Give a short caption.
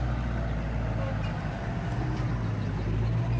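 4x4 off-road vehicle engine running under way.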